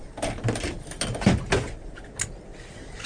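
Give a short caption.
Water lapping and splashing against a small boat's hull, with scattered knocks and clicks of rod, reel and hull as a fish is reeled up and lifted aboard.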